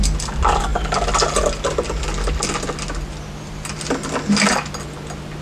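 Ice clicking and rattling inside a glass-and-metal Boston shaker as the shaken cocktail is strained through the gap into a martini glass, with one louder clatter about four and a half seconds in.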